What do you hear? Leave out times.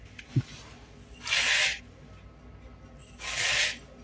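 Three cups of dry basmati rice poured one after another into a plastic bowl.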